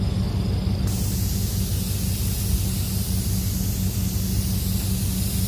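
Gravity-feed paint spray gun hissing as it sprays paint onto a car body panel; the high hiss comes in sharply about half a second in and then holds steady. A steady low hum runs underneath.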